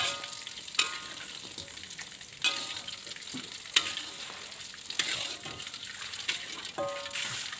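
Battered chicken frying in hot oil in a metal wok, a steady sizzle, while a perforated metal strainer scoops the pieces out to drain. The strainer knocks and scrapes against the wok several times, with a brief metallic ring.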